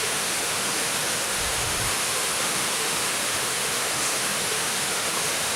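Steady rushing of flowing water, an even, unbroken wash.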